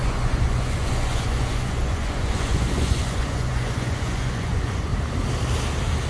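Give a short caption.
Wind buffeting the microphone over water rushing and splashing, with a steady low rumble underneath, heard from a yacht at sea.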